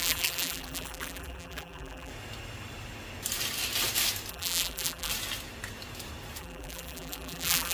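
Water boiling hard in a pan, a steady bubbling and crackling. Near the end a block of dried instant noodles goes into the boiling water, with a brief louder splash.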